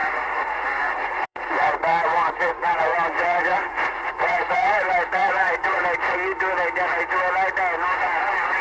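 A distant station's voice coming in over a Galaxy radio, narrow and thin, buried in static so the words are hard to make out. The signal cuts out completely for an instant twice, about one and a half seconds in and near the end.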